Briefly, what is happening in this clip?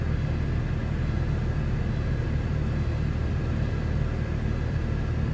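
Steady rumble of a Volvo V70 idling, heard inside the cabin, with the ventilation fan blowing through the dash vents while the air conditioning runs and cools the air.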